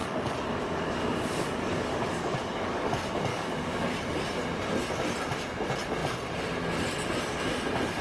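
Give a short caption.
Loaded container flat wagons of a freight train rolling past at speed, a steady heavy rumble with wheels clattering over the rail joints and a thin steady wheel squeal running through it.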